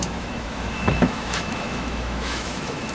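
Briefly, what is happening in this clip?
Kitchen knife chopping sundae on a wooden cutting board.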